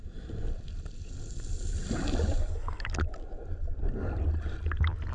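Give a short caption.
Seawater splashing and gurgling close to the microphone, with scattered sharp splashes over a steady low rumble.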